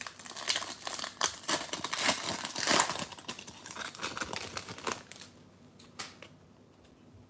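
Crinkling and tearing of a trading card pack's wrapper as it is opened by hand: dense crackling for about five seconds, then a few light clicks as it settles.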